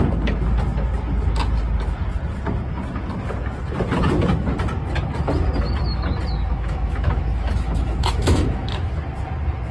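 Nigerian dwarf goats moving about on a slatted wooden floor: scattered knocks and scuffs of hooves on the boards, with a cluster of sharper knocks about eight seconds in.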